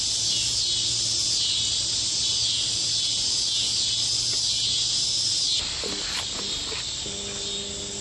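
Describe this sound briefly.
Evening chorus of crickets and other insects in woodland.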